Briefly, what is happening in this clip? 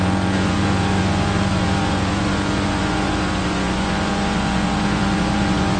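A steady low hum with many overtones, unchanging throughout.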